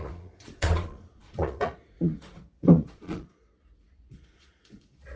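Metal knocks and clunks at a bench vise while a nail is clamped in it: about six sharp knocks over the first three and a half seconds, then a few faint handling sounds.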